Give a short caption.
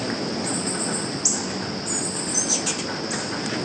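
Hummingbirds hovering and darting at feeders, their wings humming, with short squeaky chip calls now and then. Behind them runs a steady, high insect drone.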